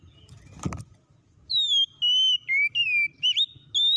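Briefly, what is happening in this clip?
Oriental magpie-robin (kacer) singing: loud whistled phrases that sweep up and down in pitch, in several bouts broken by short pauses.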